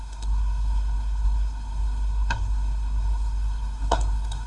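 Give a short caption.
A handful of separate computer mouse clicks, spaced irregularly, over a low steady hum.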